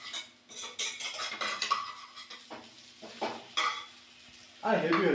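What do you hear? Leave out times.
A spatula repeatedly scraping and clinking against a frying pan as an egg omelette fries, with light sizzling of the oil.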